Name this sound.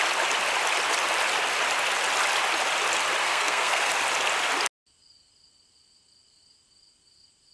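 river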